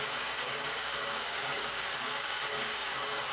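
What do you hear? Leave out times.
BR Standard Class 4MT 4-6-0 steam locomotive working slowly towards the listener: a steady hiss of steam with a fast, regular pulse of exhaust beats running beneath it.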